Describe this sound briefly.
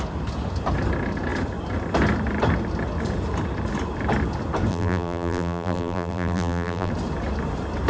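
Bagnall 0-4-2T narrow-gauge steam tank locomotive running along the line, heard from its cab: a steady rumble with irregular clanks and knocks from the wheels and running gear.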